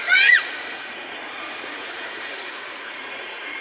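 A young child's two short, high-pitched squeals in quick succession at the start, each rising in pitch, followed by a steady rushing noise.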